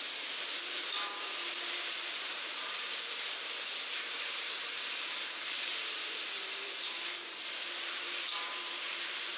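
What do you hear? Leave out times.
Glass noodles sizzling in a hot wok on a gas stove, stirred with a metal spatula that scrapes and clicks against the wok.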